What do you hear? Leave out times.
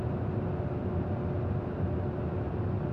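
Steady in-flight drone inside a KC-135 Stratotanker: engine and airflow noise with a constant hum tone running through it.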